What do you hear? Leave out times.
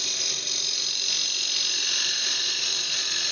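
Wood lathe running with a steady motor hum while a turning tool cuts the spinning wood, making a loud hiss in long passes.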